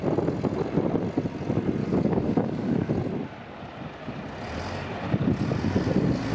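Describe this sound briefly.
Diesel engine of a Caterpillar 930 wheel loader running under throttle as the machine drives across the yard.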